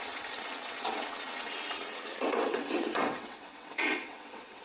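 Parwal in poppy-seed gravy simmering in a nonstick pan on a low gas flame, with a soft, steady sizzle. About two and a half seconds in, a glass lid knocks and clinks against the pan a couple of times, and it lands with one sharp clink about four seconds in as it is set on to cover the pan.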